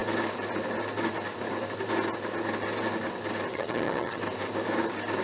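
ABENE horizontal milling machine taking a slotting cut with its arbor-mounted cutter: a loud, steady, harsh cutting chatter over the hum of the machine, which sounds awful and painful. The chatter is typical of a cutter that may not be as sharp as the machinist thought. The sound cuts off suddenly at the very end.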